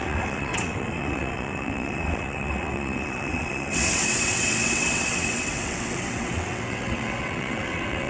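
Hankyu 8300-series electric train starting off from the platform: about four seconds in, a sudden loud hiss of air as the brakes release, then the train begins to roll with motor and wheel noise.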